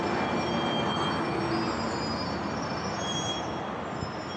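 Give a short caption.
Freight cars rolling past, with steady rail rumble and wheel flanges squealing in short high-pitched tones.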